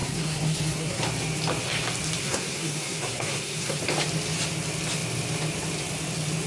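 A steady hiss over a low hum, with faint scattered clicks and rustles.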